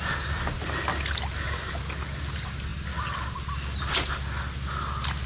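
A small boat's engine idling with a steady low rumble, and a few sharp clicks as fishing tackle is handled, one right at the start and one near the end.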